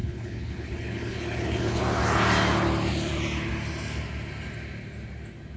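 A motor vehicle passing by: its engine and tyre noise swells to a peak about two seconds in, then fades away over a steady low engine hum.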